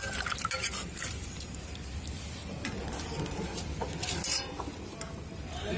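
Wet strips of chopped banana stem being handled in a stainless steel bowl: a soft rustle with a few sharp clicks and knocks against the metal.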